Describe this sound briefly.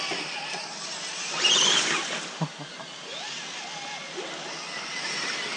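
Traxxas TRX-4 radio-controlled scale crawler trucks driving through shallow stream water, the water sloshing and splashing.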